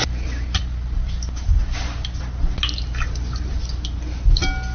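Wooden spoon stirring yogurt into cooked bottle gourd in a bowl: faint wet squishing with a few light taps of the spoon.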